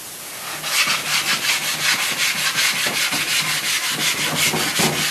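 Sandpaper on a hand sanding block rubbed back and forth over a wooden door, a scratchy hiss in quick strokes of about four a second. It starts about half a second in and stops shortly before the end.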